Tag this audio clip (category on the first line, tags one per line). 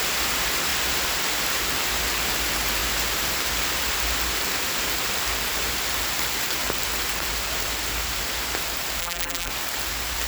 Soundscapes > Nature
ambience
birds
rural
rain